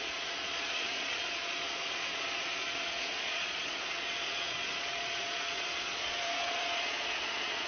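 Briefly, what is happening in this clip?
WAP Wapore Up vacuum and steam mop running steadily as it is pushed over a tile floor, its motor giving a steady whine.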